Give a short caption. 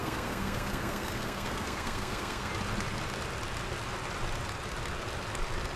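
HO scale model freight cars rolling past on the track: a steady rattling patter of small metal wheels on the rails and joints.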